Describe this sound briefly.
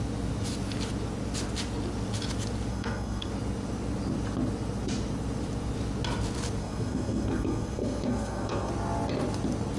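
Steel seal-carving knife cutting and scraping strokes into a stone seal clamped in a wooden vise: irregular small sharp clicks and scrapes.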